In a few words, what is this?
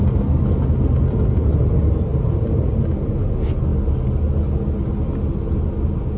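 bus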